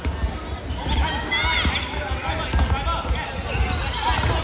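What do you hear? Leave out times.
Basketball bouncing on a wooden court during a game, with voices echoing in a large sports hall.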